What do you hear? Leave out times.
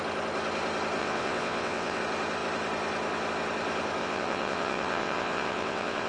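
Scroll saw running and cutting through 1-inch-thick wood with a new, sharp blade, a steady mechanical buzz of the reciprocating blade.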